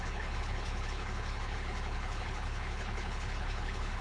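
Six-cylinder Cummins diesel engine in a 2017 Mack truck idling steadily.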